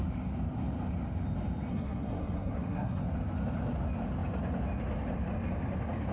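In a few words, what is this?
train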